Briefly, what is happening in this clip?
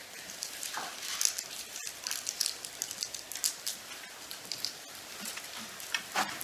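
Scattered light clicks and rustling of a congregation passing communion trays, small cups clicking against the trays, with a few sharper clicks among them.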